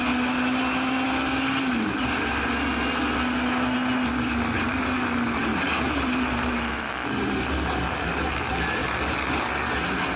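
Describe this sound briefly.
A Singer Chamois (Hillman Imp-based) historic racing saloon's rear-mounted four-cylinder engine, heard from inside the cabin, running hard. Its note climbs steadily.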